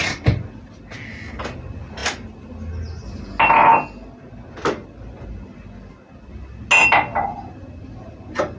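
Dishes, pots and cutlery being handled at a kitchen sink: about seven separate clinks and clatters. The loudest come about three and a half and six and a half seconds in, each ringing briefly.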